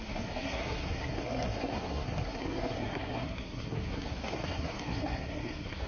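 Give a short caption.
Trek Fuel full-suspension mountain bike riding down a dirt trail: steady wind rumble on the microphone over the rolling of knobby tyres, with small scattered rattles and clicks from the bike.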